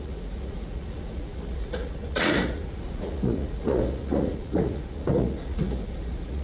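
A short loud scrape, then about six irregular knocks or thuds over the next two and a half seconds, over a steady low hum.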